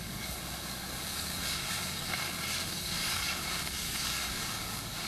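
Oxy-acetylene cutting torch blowing its jet of cutting oxygen through steel: a steady ripping and snorting roar. The sound is the sign of a good cut.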